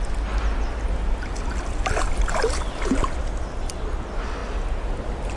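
River water splashing and gurgling as a hooked carp is played close in, with a few short sharp clicks.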